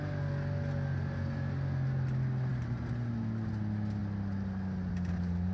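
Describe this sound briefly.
DKW Munga's three-cylinder two-stroke engine running as the vehicle drives along a sandy track, heard from the driver's seat.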